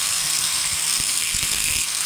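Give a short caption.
Angle grinder with a cutting disc slicing through a steel rod clamped in a bench vise.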